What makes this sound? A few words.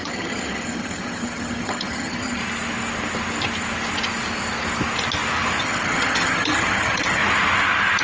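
mallet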